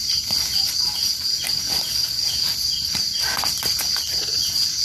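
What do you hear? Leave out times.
Steady high-pitched insect chorus, with a few short sharp clicks and rustles scattered through it.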